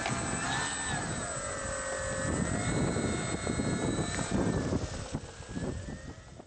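Twin E-flite Power 25 brushless electric motors spinning APC 12x8E propellers on a model Twin Otter as it taxis, a whine whose pitch rises and falls with the throttle. The sound cuts off suddenly near the end.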